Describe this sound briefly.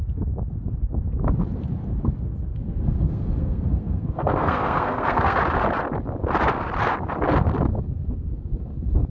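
Strong wind buffeting a phone's microphone.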